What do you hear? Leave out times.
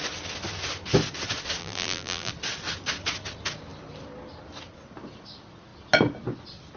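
Clear plastic film crinkling and rustling as it is spread over balls of dough on a wooden table.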